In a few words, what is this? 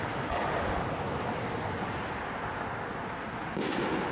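fireworks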